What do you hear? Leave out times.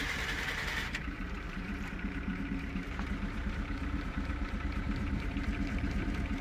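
Samson slurry tanker's PTO-driven vacuum pump and the engine powering it running steadily.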